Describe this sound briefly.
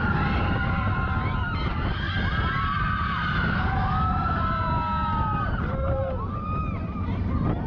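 Riders screaming and whooping on a mine-train roller coaster, several voices in long held, gliding cries, over the rumble of the moving cars and wind on the microphone.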